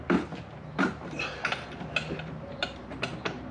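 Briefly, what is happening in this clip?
Irregular clicks, knocks and scraping of bolts and a plastic ladder bracket being worked by hand on a jet ski's hull.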